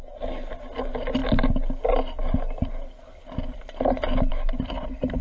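Muffled underwater sound from a submerged camera: water movement and low rumble with irregular short knocks and a faint steady hum.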